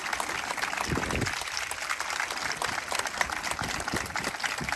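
Crowd applauding: a dense, even crackle of many hands clapping, with a brief low rumble about a second in.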